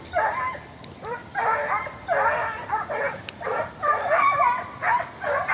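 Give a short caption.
Hare-hunting dogs giving tongue.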